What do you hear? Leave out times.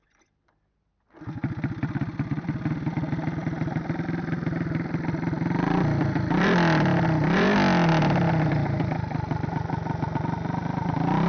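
Four-stroke single-cylinder engine of a Honda GLX 50 step-through with a Takegawa 59 mm big-bore kit.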